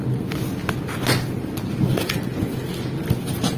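Oracle cards being handled and set down on a table: a few light clicks and taps, the sharpest one about a second in.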